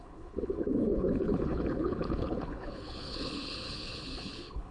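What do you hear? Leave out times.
Scuba diver breathing through a regulator underwater.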